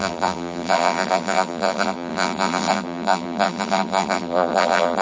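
Homemade resistor-capacitor EDM spark-eroding machine burning with a copper electrode in a vegetable-oil dielectric: a dense, irregular crackle of spark discharges over a steady low hum.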